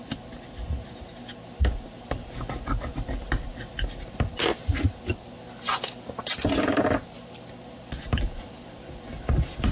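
Hands fitting small blocking pieces onto a pistol and weapon light for kydex holster forming: scattered clicks and short scrapes of plastic parts being handled, with a longer scrape a little past halfway.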